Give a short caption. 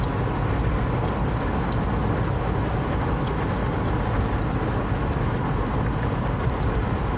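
Steady road noise of a moving car, a constant low rumble of tyres and engine.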